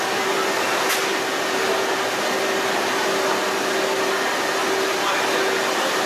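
Steady din of processing-plant machinery and ventilation: a loud, even hiss with a steady hum tone beneath it. A single sharp knock comes about half a second in.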